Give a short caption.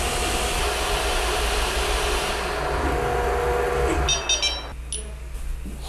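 Wuxn WXR 3D printer running a print: its cooling fans whir while the stepper motors give shifting tones as the print head moves.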